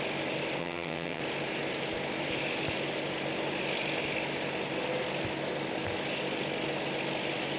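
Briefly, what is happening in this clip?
An engine running steadily, a low even hum that holds one speed with no revving, with a few faint knocks now and then.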